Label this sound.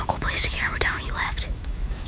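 whisper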